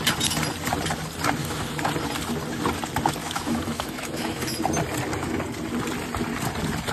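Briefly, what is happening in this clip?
Team of two Belgian draft horses walking in harness, hooves clopping, with irregular clicks and clanks throughout.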